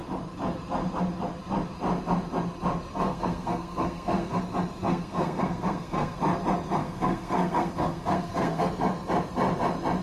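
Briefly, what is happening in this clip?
Manning Wardle steam tank locomotive sounding a short whistle.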